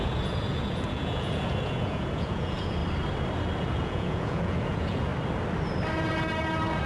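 A steady low rumble, with a long horn blast starting about six seconds in and running to the end.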